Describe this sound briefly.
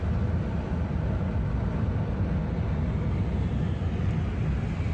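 Steady low road and engine rumble heard inside the cabin of a moving Nissan car.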